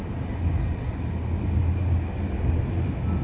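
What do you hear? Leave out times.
Steady low rumble of a passenger train running along the track, heard from inside the carriage.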